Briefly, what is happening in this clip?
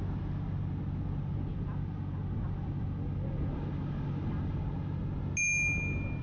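An engine runs with a steady low hum.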